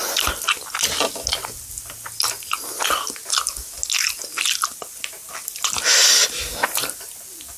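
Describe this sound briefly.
Close-miked eating by hand: chewing fish and rice and fingers working rice on a plate, heard as many small sharp crunching clicks with a few dull thumps.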